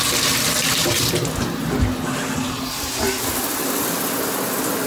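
Water rushing from a bathtub spout into the tub. About a second in, the rush drops and turns quieter as the shower diverter is pulled and the water switches over to the shower head. A few low thumps follow as someone steps out of the tub.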